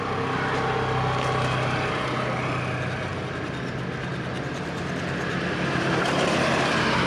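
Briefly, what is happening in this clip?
Outdoor ambience.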